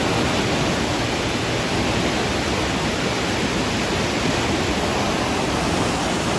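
Steady rushing of a river in flood, the muddy water pouring past a bridge's piers in an even, unbroken roar of noise.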